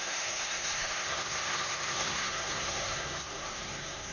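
Hot water poured into a kadhai of vermicelli frying in hot oil, hissing and sizzling loudly as the water hits the oil. The hiss is steady and eases a little about three and a half seconds in.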